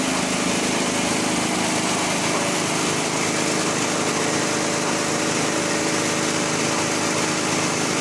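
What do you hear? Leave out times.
Plastic crusher (granulator) driven by a 37 kW electric motor, running steadily: a loud, even machine din with a low hum under it.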